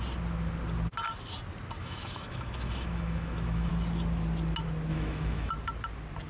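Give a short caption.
Hard plastic parts of a Jandy variable-speed pool pump clicking, tapping and rubbing against each other as they are handled and fitted together.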